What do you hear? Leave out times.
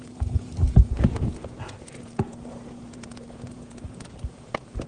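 Scattered crackles and pops of a fireplace video playing on a TV, over a faint steady hum.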